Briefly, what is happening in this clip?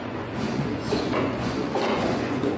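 Steady low hum with a few short knocks and clicks.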